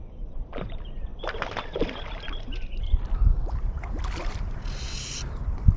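Low, steady rumble of wind and water on a chest-mounted action camera as a fly angler stands in the shallows handling fly line. There are scattered light knocks and a short high buzz about five seconds in.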